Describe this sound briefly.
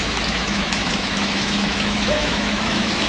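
Heavy rain falling steadily on a wet paved road, a constant hiss. A motor scooter rides past on the wet road.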